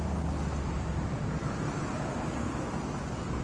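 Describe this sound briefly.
Steady roar of road traffic, with a low engine hum rising out of it now and then.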